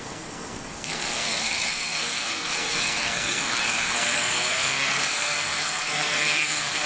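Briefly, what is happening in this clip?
Surgical power bone saw cutting through the lower femur to take out a bone wedge for a knock-knee axis correction.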